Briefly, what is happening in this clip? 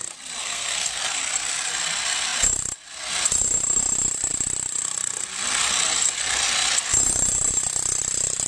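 Corded electric demolition hammer chiseling into hard, dry ground.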